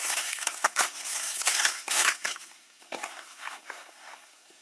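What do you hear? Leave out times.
Metal hand trowel scooping and scraping a loose soil and rice-husk mix across a plastic seedling plug tray.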